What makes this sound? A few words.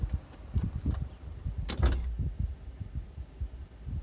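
car door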